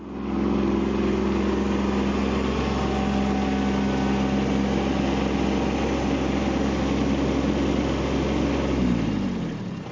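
Kubota B2601 compact tractor's three-cylinder diesel engine running at a steady speed. Near the end its pitch falls and the sound fades as the engine slows down.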